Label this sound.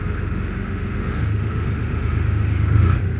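engine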